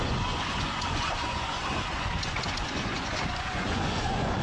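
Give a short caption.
Heavy wind noise on the microphone of an electric dirt bike riding a rocky dirt trail, with tyres crunching over gravel and scattered clicks of small stones.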